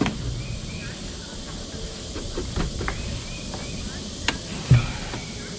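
A few knocks and thumps on wooden deck boards as a person kneels and brushes stain into them, the loudest a dull thump about five seconds in, over faint bird chirps.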